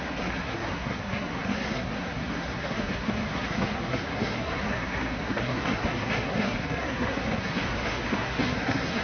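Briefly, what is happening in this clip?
Two Class 58 diesel locomotives hauling a loaded train of ballast hopper wagons, approaching and growing steadily louder: a low engine drone.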